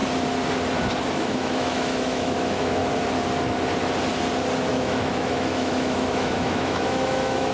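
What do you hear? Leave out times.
Cabin cruiser running at cruising speed: a steady engine drone holding several even tones over a constant wash of wind and rushing water.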